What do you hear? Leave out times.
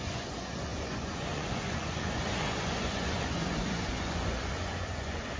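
Land Rover Defender driving through deep floodwater: its engine runs steadily under the loud rush and spray of water thrown up by its bow wave.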